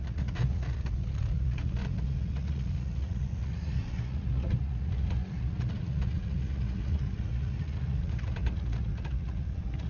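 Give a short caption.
A car driving along a road: a steady low rumble of engine and road noise.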